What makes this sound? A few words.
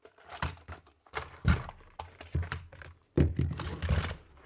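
power driver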